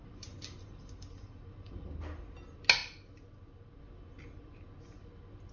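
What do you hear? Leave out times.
Metal spoon clinking against a ceramic bowl while scooping pork pieces.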